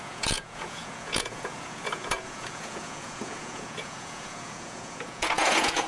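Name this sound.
ratchet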